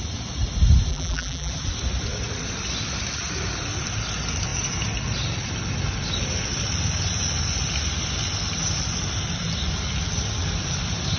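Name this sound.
insects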